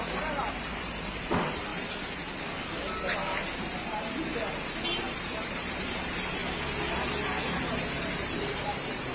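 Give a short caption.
Market kiosks burning in a large fire: a steady rushing crackle with a few sharp cracks, under people's voices calling and talking.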